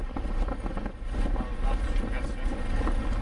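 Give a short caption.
Car cabin noise while driving: a steady low rumble of engine and road noise.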